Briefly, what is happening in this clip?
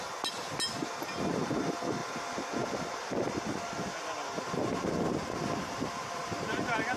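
Rice stalks being cut by hand with a sickle at the field edge: irregular crisp cutting and rustling of dry straw.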